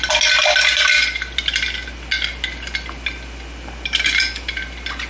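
Metal straw stirring iced tea in a glass mason jar and clinking against the glass: a quick flurry of ringing clinks in the first second, scattered clinks after, and another short burst about four seconds in.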